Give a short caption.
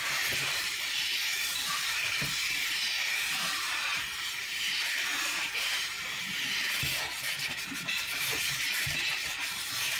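Two dark drawing sticks scribbling round and round on a large sheet of paper, both hands at once: a continuous scratchy rubbing, with frequent short knocks as the sticks strike the paper.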